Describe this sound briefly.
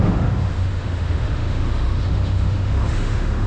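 Steady low outdoor rumble with no distinct events standing out.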